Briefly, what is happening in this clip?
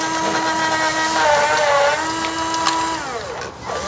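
Electric motor and gear pump of a homemade PVC hydraulic RC excavator running with a steady whine.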